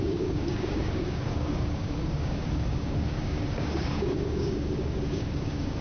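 Steady low rumble with a faint hum underneath: continuous background noise of the room or recording. A single faint click about three and a half seconds in.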